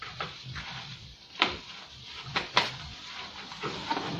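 Sharp clicks and taps of a glass jar with a metal lid being handled, with the captured Indian cobra inside. The two loudest come about one and a half and nearly three seconds in.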